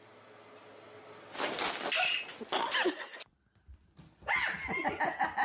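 Pet animal calls in two bursts: a run of pitched calls about one and a half seconds in, then, after a brief silent break, quick repeated yips near the end.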